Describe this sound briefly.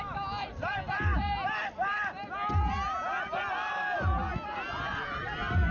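Young players and spectators shouting over one another.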